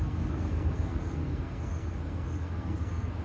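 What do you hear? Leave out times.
Steady low mechanical hum, with faint high chirps repeating evenly over it.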